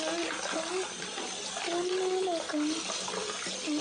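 Tap water running steadily from a faucet into a sink partly filled with water. A voice sings a few short held notes over it.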